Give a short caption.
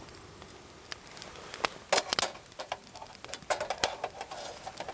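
Light metallic clicks and scrapes of a wire grill rack being set into and shifted inside a small folding metal smoker box.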